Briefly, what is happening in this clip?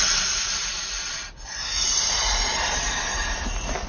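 Snake hissing.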